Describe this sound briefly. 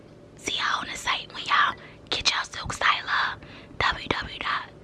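A woman whispering close to the microphone in several short phrases, with a few sharp clicks among them.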